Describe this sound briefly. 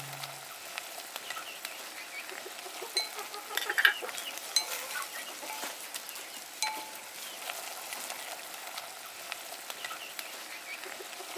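Chickens clucking over a soft, steady simmer-and-fire hiss.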